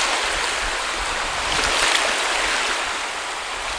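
Sea waves washing on a beach, a steady rush of surf that swells and ebbs in slow surges.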